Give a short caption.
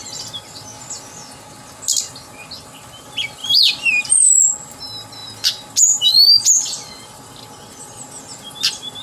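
A tledekan gunung, a blue-and-orange flycatcher, singing in short, quick phrases of high chirps and twittering whistles with pauses between them. A faint steady hum runs beneath.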